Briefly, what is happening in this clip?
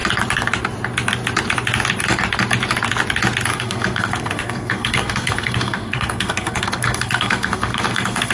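Typing on an FL-Esports MK870 tenkeyless mechanical keyboard with lubed Gateron Milky Yellow linear switches, PBT Cherry-profile keycaps and foam and tape mods.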